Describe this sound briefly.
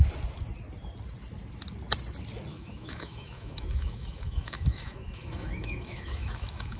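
Pruning shears snipping rose stems: a few sharp clicks.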